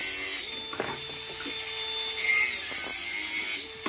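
DeWalt angle grinder with a cutoff disc cutting through copper tubing: a loud, steady grinding hiss over the motor's whine, which fades and comes back twice as the disc bites into the pipe.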